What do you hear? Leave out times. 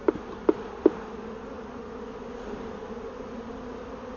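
Honeybees buzzing steadily around an open hive.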